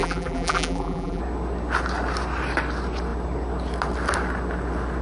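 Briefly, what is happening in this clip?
Stiff folded paper pages of a handmade book being opened and unfolded by hand: irregular crisp rustles, crinkles and small paper clicks.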